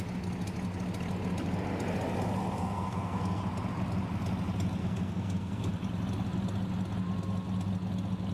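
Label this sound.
car engine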